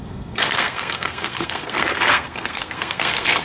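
Newspaper pages rustling and crackling as they are handled and turned, in irregular bursts starting about half a second in.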